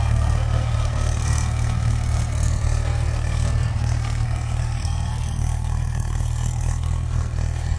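Mahindra 575 DI tractor's four-cylinder diesel engine running steadily, working a V-pass implement that uproots cotton plants.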